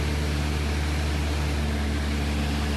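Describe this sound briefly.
Loud, steady drone of a light aircraft, heard from inside the cabin: a deep hum with several steady overtones above it.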